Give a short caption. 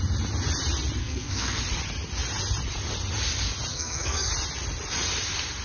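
Tall grass swishing against legs in a steady walking rhythm as people wade through it, over the low rumble of wind on the microphone.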